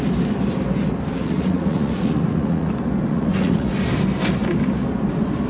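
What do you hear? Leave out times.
Scattered light rustles and taps of a paper towel and disposable plastic gloves being handled, over a steady low room hum.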